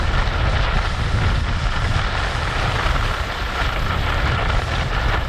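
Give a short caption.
Wind buffeting the microphone of a camera worn by a skier descending a groomed piste, a steady rumble with the hiss and scrape of skis running over packed snow.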